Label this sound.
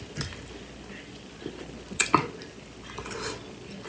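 chewing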